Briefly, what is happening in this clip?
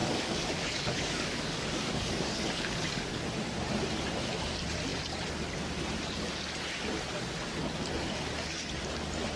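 Steady rain falling, an even hiss with a low steady hum underneath.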